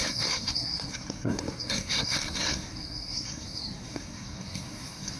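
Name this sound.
food preparation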